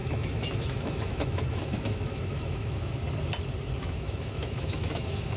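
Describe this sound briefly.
Busy street-market background: a steady low rumble with frequent sharp clicks and clatter.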